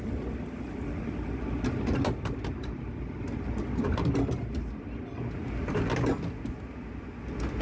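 Log flume boat being carried up the lift ramp: a steady low mechanical rumble with scattered clacks every couple of seconds, and faint voices.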